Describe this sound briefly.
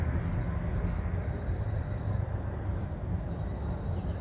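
Rural outdoor ambience.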